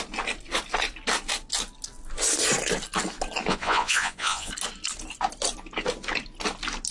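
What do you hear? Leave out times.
Close-miked chewing of spicy braised seafood with rice: a continuous run of quick, wet mouth clicks and smacks.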